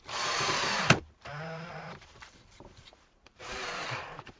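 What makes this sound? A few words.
cordless drill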